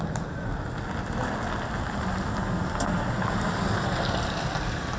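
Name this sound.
pickup truck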